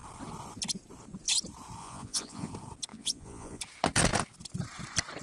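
A needle tool scratching and clicking against leather-hard clay as trimmings are picked out of a jar's inner rim, in small irregular crunches and scrapes. A single louder knock comes about four seconds in.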